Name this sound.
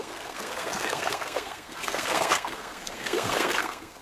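lake waves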